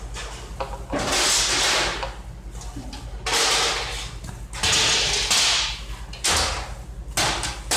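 Hands mixing spiced mashed-potato samosa filling against a large aluminium tray: a run of rough scraping swishes, about seven, each lasting up to a second, over a steady low hum.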